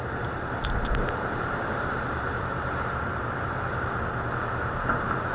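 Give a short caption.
Self-service car wash high-pressure spray wand running steadily, water hissing against the car, over a steady low pump hum.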